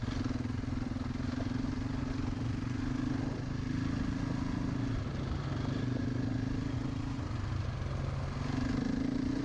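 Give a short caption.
Single-cylinder four-stroke enduro motorcycle engine running while ridden.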